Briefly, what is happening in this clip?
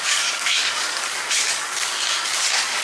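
A sheet of 600-grit sandpaper being cut and handled to make a 3-inch sanding disc: a series of short, crisp rasps at irregular intervals.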